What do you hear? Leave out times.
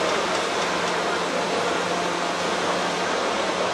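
Steady noise of a busy hall with a low, even machine hum; no sound stands out from it.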